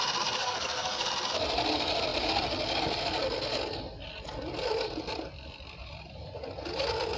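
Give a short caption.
Homemade 1/10-scale RC dump truck's small electric motor and gearbox whirring steadily as it drives over gravel and stones, dropping away briefly a few times.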